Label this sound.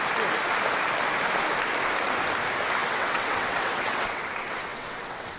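applause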